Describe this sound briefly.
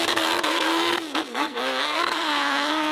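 Off-road motorcycle engine revving hard at high rpm as it climbs a steep dirt hill, the pitch wavering as the rear wheel digs for grip.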